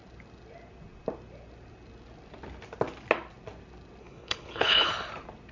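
A few sharp knocks and clicks from a shot glass and a plastic water jug being handled, then a loud, harsh breath out about four and a half seconds in, a reaction to the shot she has just drunk.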